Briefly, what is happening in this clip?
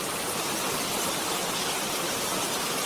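Steady rain falling: an even, unbroken hiss with a few faint drop ticks.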